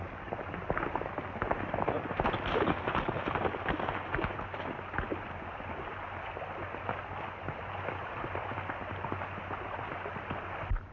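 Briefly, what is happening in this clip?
Horses galloping: a dense, rapid clatter of hoofbeats that keeps changing in strength.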